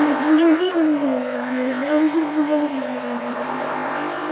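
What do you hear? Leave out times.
FPV quadcopter's brushless motors and propellers whining in flight.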